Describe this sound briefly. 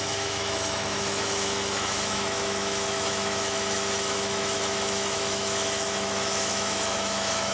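Truck engine running steadily to power the Palfinger PK32080 articulating crane's hydraulics, with a steady whine of several tones; the tones shift slightly a couple of times as the crane works.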